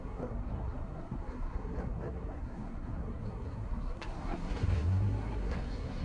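A car's engine running low as the car rolls slowly closer, swelling in the low rumble about five seconds in.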